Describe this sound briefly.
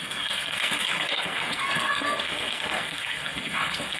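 Chopped garlic sizzling and crackling in hot mustard oil in a kadhai while a slotted steel spatula stirs it.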